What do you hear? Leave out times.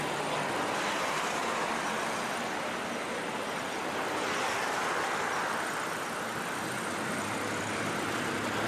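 Road traffic: cars and pickup trucks driving past one after another, engines running and tyres on the asphalt, each swelling and fading as it passes.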